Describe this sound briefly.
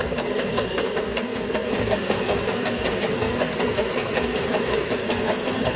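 PM Research 6CI model horizontal steam engine running steadily on steam from a copper vertical fire-tube boiler, with rapid, even exhaust beats.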